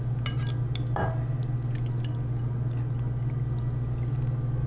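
Red jelly cubes tipped from a dish into a cut-glass bowl: faint soft taps as they drop, with one sharp knock about a second in, the loudest sound.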